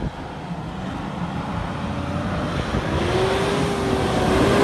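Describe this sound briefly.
Mitsubishi Pajero Sport's engine working hard as the SUV ploughs through soft dune sand, wheels throwing sand.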